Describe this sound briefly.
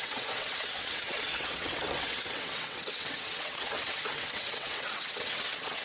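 Hundreds of steel balls rolling and clattering together over the wooden and clear plastic trays of a kinetic sculpture: a dense, continuous rattle made of countless small clicks.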